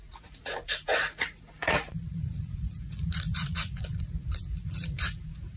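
Scissors cutting paper close to the microphone in a string of short snips as the edge of a sheet is trimmed. One sharper snip comes a little over one and a half seconds in.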